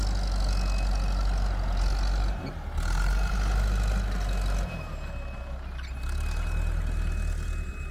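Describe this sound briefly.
Fiat-Allis 8D crawler bulldozer's diesel engine running steadily.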